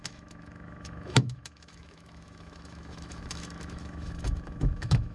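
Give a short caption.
A boat's engine running with a steady hum, under sharp knocks as a hooked horse mackerel is swung aboard.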